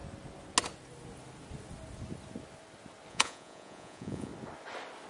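A cleaver chopping through raw pork trotters on a round wooden chopping block: three sharp chops, one about a second in, one past the middle and one near the end.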